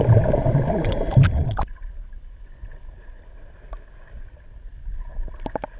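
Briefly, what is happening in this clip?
Water rushing and bubbling against a GoPro Hero3 Black's waterproof housing as it is plunged underwater.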